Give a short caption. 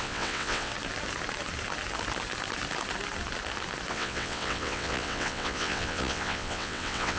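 Steady rain falling, a dense patter of drops that goes on evenly throughout.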